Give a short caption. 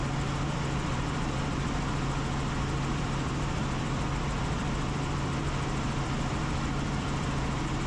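Helicopter engine and rotors running: a steady, loud drone with a strong low hum.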